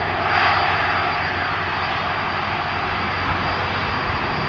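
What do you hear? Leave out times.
Boeing 747-400 freighter's four jet engines running at low taxi power as it taxis past.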